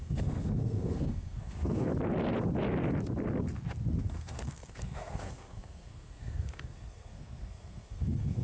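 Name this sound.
wind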